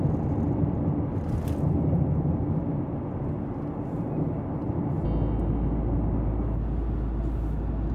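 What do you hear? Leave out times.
Car driving along a road, heard from inside the cabin: a steady rumble of tyre and road noise.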